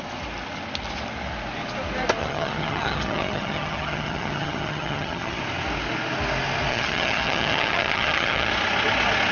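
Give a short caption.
SUV engine revving hard under load while being driven through deep mud.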